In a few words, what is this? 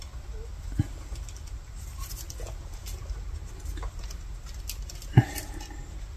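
screwdriver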